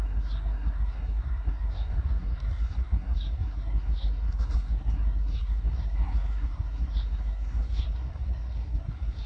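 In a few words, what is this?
rumble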